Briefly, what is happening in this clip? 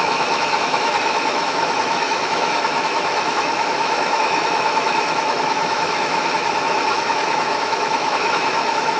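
Vertical milling machine spindle running steadily after spinning up, with a constant whine over a steady mechanical hum.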